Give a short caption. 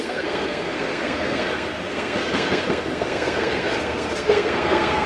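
Freight train hopper cars rolling past: a steady rumble and clatter of steel wheels on rail.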